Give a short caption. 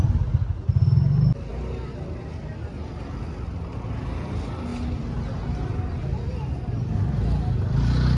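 Busy market street ambience.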